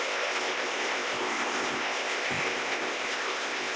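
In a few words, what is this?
flowing water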